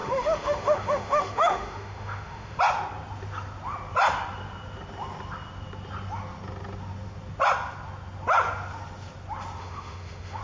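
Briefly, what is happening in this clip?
Medium-sized dog barking aggressively at a person.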